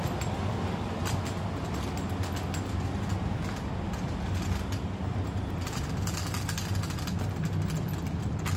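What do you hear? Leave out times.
A steady low mechanical hum.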